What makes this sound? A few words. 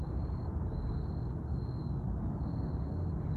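cricket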